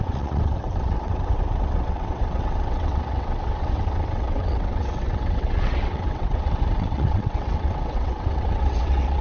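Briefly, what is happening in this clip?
Safari vehicle driving, its engine and road noise a steady low rumble with a few faint rattles.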